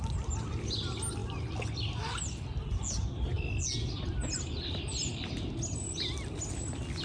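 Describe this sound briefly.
Small birds chirping and singing in quick, short notes throughout, over a steady low rumble.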